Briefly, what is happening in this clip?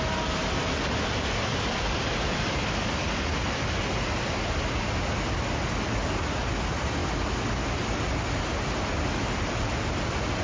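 Fast, muddy stream in spate rushing and cascading over rock slabs and small drops: a steady, unbroken rush of water.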